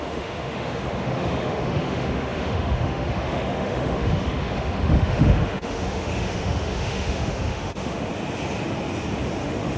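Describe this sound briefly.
Jet airliner engines on landing. A Boeing 737 is heard rolling out down the runway after touchdown.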